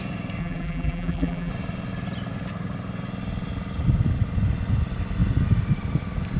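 A motorcycle engine running steadily. From about three and a half seconds in, an uneven low rumble grows louder over it.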